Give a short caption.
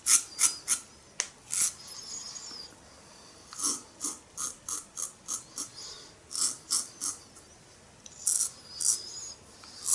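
Merkur Futur adjustable double-edge safety razor cutting lathered beard stubble, a crisp rasp on each short stroke.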